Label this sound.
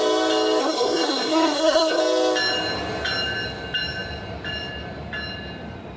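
train horn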